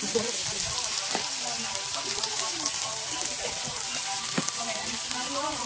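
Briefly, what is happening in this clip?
Greens and chillies sizzling in hot oil in a frying pan, stirred with a utensil that now and then clicks against the pan.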